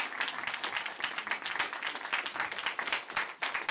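Audience applauding: many hands clapping without a break.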